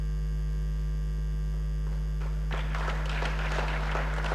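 A steady electrical mains hum from the sound system. About two and a half seconds in, an audience starts clapping, a dense patter of many hands that carries on to the end.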